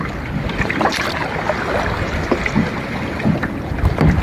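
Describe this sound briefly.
Double-bladed kayak paddle dipping and pulling through calm water.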